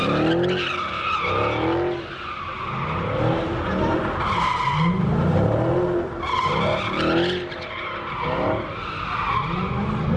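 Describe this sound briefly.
Muscle car doing donuts.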